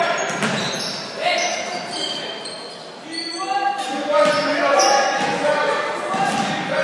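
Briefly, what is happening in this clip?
Basketball being dribbled on a wooden gym floor with short high squeaks, under players and spectators calling out, all echoing in a large hall.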